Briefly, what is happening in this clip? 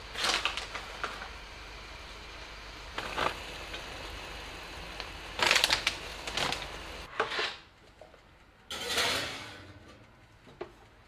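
Kitchen handling sounds: a stainless steel frying pan and utensils clinking, knocking and scraping as the pan is slid onto an oven rack and set down, scattered short knocks over a low steady hiss.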